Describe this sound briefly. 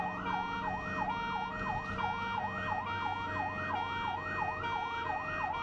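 Ambulance siren sounding on an emergency run, heard from the vehicle's own cab as a rapid warbling yelp.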